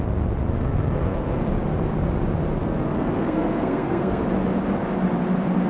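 City street traffic: the steady noise of road vehicles, with one engine's low hum fading away just after the start and another engine's steady hum coming in near the end.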